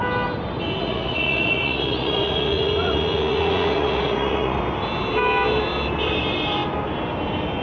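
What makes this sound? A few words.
traffic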